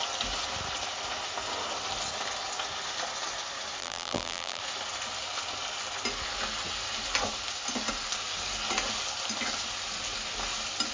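Cubed potatoes sizzling in hot oil in a kadhai, a steady hiss. In the second half a metal spatula knocks and scrapes against the pan as the potatoes are stirred, giving frequent sharp clicks over the sizzle.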